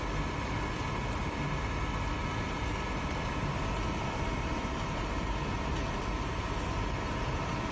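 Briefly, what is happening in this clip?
Green sand mixer running steadily as it churns foundry sand: a constant low rumble with a steady whine on top, unchanging throughout.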